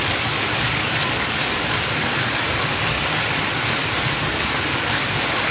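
Steady rushing outdoor background noise, even throughout with no distinct events.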